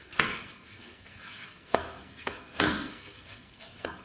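Honda CBR500R's stock exhaust being worked loose and pulled off the bike: metal clunks and scraping, with about four sharp knocks roughly a second apart.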